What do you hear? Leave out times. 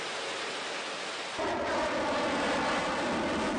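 Military jet engines running with afterburner lit.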